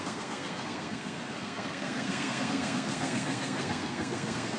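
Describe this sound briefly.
Florida East Coast Railway double-stack intermodal freight train rolling past, the wagons' steel wheels running steadily on the rails.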